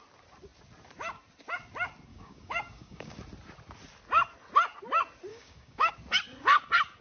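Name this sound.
dog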